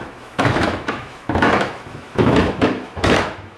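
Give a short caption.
Footsteps climbing wooden stairs.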